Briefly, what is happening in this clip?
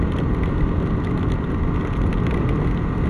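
Bajaj Pulsar NS200 motorcycle ridden at road speed in heavy rain: a steady, loud mix of wind rush, engine and tyres hissing through water on a wet road.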